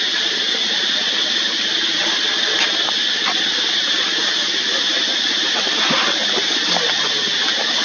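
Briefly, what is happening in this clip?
Steady high-pitched insect chorus, an unbroken drone, with a few faint clicks.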